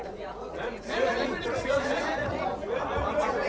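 Overlapping chatter of several people talking at once, louder from about a second in.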